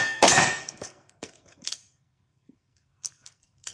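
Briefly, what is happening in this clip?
Semi-automatic pistol fired in fast strings of shots at steel targets, with the steel plates ringing on hits.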